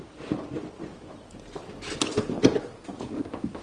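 Plastic front bumper cover of a Tesla Model 3 being pressed onto its mounts by hand: a few quiet, sharp clicks and light knocks, mostly around the middle, as the cover's edges seat against the fender and headlight.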